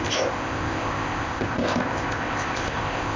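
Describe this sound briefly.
Stainless-steel windscreen and pot stand being handled and set down around a brass alcohol stove on a table.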